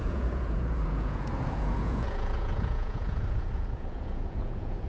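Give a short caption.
Road traffic on a town street.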